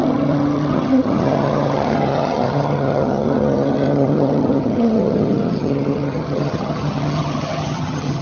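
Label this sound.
car engine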